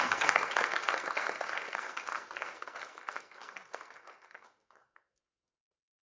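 Audience applauding, a dense patter of many hands clapping that fades away over about five seconds.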